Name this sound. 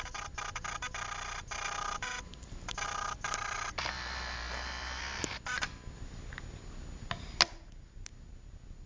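camera motor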